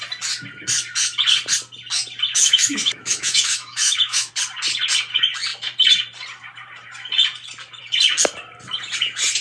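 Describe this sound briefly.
Pet budgerigar warbling: a continuous, fast run of chirps, clicks and squawks with a few short lulls.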